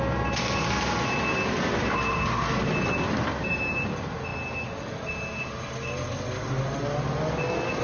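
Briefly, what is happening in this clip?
Takeuchi TL12V2 compact track loader's diesel engine and Denis Cimaf 180D mulching head running under load, the pitch rising and falling as the mulcher works.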